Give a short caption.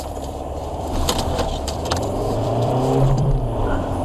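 Motor vehicle engine accelerating, heard from inside a car's cabin.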